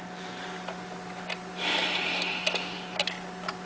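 A faint steady low hum with a few light clicks and a short hiss about two seconds in.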